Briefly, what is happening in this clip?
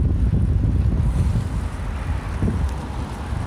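Wind buffeting the microphone of a camera carried on a moving bicycle.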